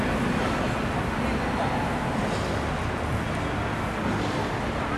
in front of the Kaohsiung Arena Square, Campaign sound, Sony ECM-MS907, Sony Hi-MD MZ-RH1
高雄市 (Kaohsiung City), 中華民國, 25 February